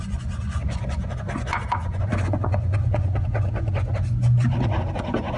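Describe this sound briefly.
Small detail brush scrubbing soapy foam on wheel-well and suspension parts, a soft wet rubbing and scratching, over a steady low hum.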